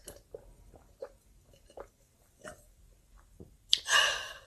Sound effects > Human sounds and actions
Drinking potion
Drinking some water good to use for an RPG game perhaps. Made by R&B Sound Bites if you ever feel like crediting me ever for any of my sounds you use. Good to use for Indie game making or movie making. This will help me know what you like and what to work on. Get Creative!
refreshed, water